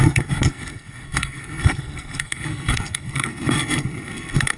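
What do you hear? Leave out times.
Bicycle rolling over a rough dirt forest trail: tyre rumble with frequent rattles and knocks as the bike jolts over bumps.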